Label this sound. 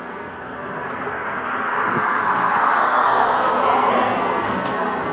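aircraft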